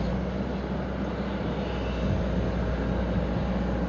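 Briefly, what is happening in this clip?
Caterpillar 312C hydraulic excavator working: its diesel engine runs steadily under hydraulic load as the bucket digs and swings spoil, with a few sharp knocks from the bucket and soil.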